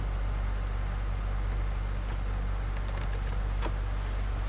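Computer keyboard typing: a handful of separate keystrokes, most of them between about two and four seconds in, over a steady low hum.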